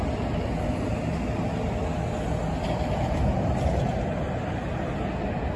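Steady road traffic: cars driving along a multi-lane street, a continuous low rush of engines and tyres that swells slightly about three and a half seconds in.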